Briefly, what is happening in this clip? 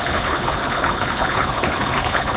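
A thin, watery fish curry sauce simmering in a frying pan, bubbling steadily with many small pops as the liquid reduces.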